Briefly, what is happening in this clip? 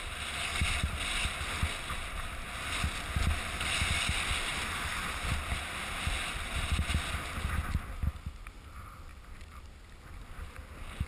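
Rushing wind on the microphone and the hiss and scrape of sliding fast over snow on a downhill run, with scattered low bumps.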